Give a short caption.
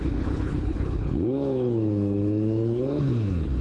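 Kawasaki Z900 inline-four engine running at low speed through a loud aftermarket exhaust, over a steady rush of riding noise.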